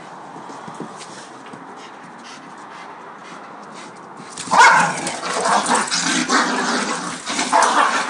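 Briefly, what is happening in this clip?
A Pembroke Welsh corgi and a beagle mix play-fighting.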